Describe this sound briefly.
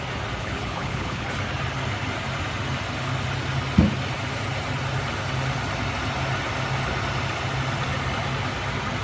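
Homemade magnet engine rig running steadily, its small 12 V electric drive motor spinning the flywheel and crankshaft with a constant low hum and whir.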